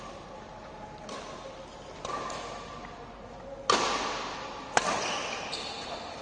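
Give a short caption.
Badminton rally.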